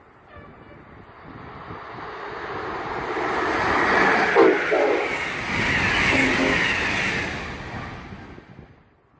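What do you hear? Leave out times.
Electric passenger trains passing through the station at speed.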